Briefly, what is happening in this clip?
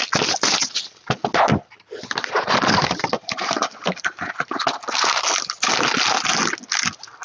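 Cardboard trading-card boxes being opened by hand and their wrapped card packs pulled out and stacked: irregular bursts of rustling, crinkling and scraping with short pauses between.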